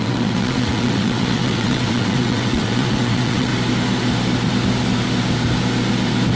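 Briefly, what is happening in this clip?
Cooling fans of a homebuilt six-tube 3-500Z linear amplifier running steadily with a low hum, blowing air over the tubes as they cool down after keying.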